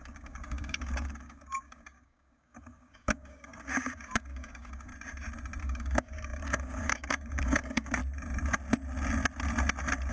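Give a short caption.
Wind rumbling on the microphone of a bike-mounted camera while a mountain bike rides a bumpy dirt trail, with frequent knocks and rattles from the bike going over the rough ground.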